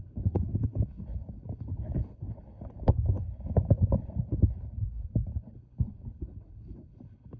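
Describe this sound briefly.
Handling noise from a phone being moved and set up: rubbing.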